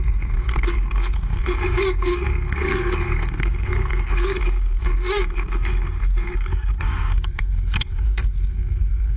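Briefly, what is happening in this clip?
Can-Am Renegade ATV engine running steadily as the quad rides a rough trail, heard from a camera mounted on the machine.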